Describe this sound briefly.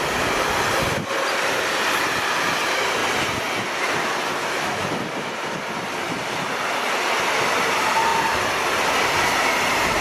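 Long freight train of lorry trailers on flat wagons passing close at speed: a steady rush and rumble of wagon wheels on the rails, with a few brief wheel squeals.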